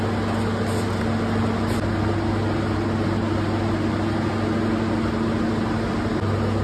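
Steady machine hum: a constant low drone with a fainter higher hum over an even hiss.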